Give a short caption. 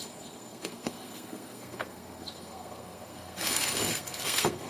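Ragdoll kittens playing among cardboard toys.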